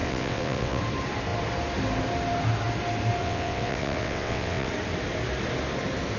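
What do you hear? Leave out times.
Steady room ambience of a large indoor hall: an even rushing hiss over a low hum, as from ventilation.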